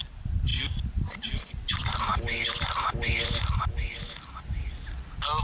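Necrophonic spirit-box app on a phone's speaker, playing short chopped fragments of voices and static over a low rumble. It is being used as a ghost box: snippets are heard as the word "Jill" near the start and "go" at the end.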